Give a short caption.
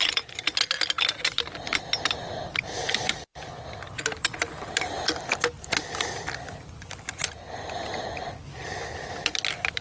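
Camping chair's shock-corded frame poles clicking and clacking as they are unfolded and snapped together, with some rustling of fabric or the packing bag in between.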